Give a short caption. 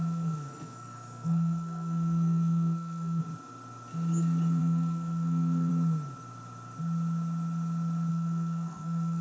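Rownd desktop CNC lathe turning an aluminium wine stopper: a steady high whine from the spindle drive under a lower motor hum that stops and starts as the tool moves between cuts.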